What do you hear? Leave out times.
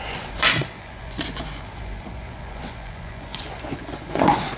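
A cardboard smartphone box being handled and opened: scattered clicks and taps.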